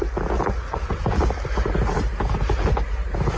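Footsteps crunching in snow: a quick, irregular series of short crunches and clicks.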